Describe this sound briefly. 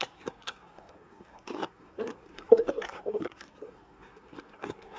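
Close-up eating sounds: a crunchy bite into a cucumber slice.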